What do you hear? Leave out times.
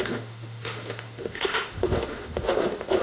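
Parallel-jaw bar clamps being fitted to a glued plywood panel: scattered clicks and knocks as the sliding jaw is moved along the steel bar and the clamp is set against the wood.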